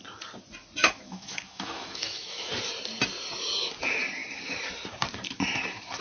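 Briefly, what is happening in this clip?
Steel plates clinking and knocking as potato-and-gundruk curry is served onto rice.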